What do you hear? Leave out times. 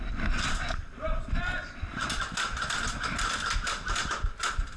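Airsoft guns firing at close range: scattered single shots.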